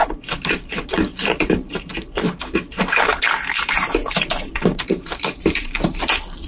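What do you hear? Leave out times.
Close-miked chewing and biting of a skewered fish-cake hot bar and spicy stir-fried noodles: a steady run of small wet clicks and crunches.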